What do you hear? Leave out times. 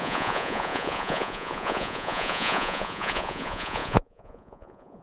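Steady rushing of a fast mountain river, an even hiss.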